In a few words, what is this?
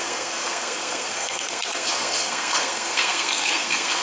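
clicks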